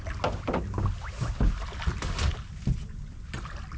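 Irregular knocks and thumps on a sailing yacht's deck under way, over a low steady rush of wind and water; the loudest thump comes a little before halfway.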